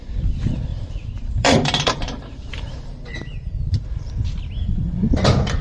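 Two sharp clunks about four seconds apart over a steady low rumble, from the road barrier and STOP sign of a canal swing bridge being handled as the bridge is worked by hand.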